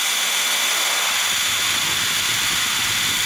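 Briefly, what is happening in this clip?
RC helicopter heard from its own onboard camera: a steady high whine of motor and rotors.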